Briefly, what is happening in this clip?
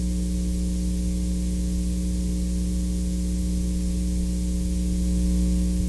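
Steady electrical mains hum over an even hiss of background noise.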